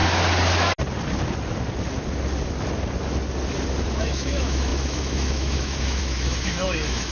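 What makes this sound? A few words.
motorboat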